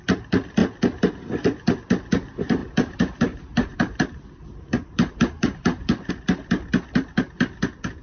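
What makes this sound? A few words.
mallet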